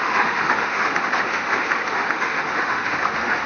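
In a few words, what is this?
applause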